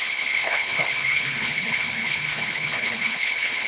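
Steady hiss of chicken, onion and spices frying gently in oil in an aluminium pressure cooker, with a faint low hum for about two seconds in the middle.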